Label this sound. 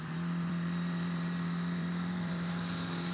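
aircraft engine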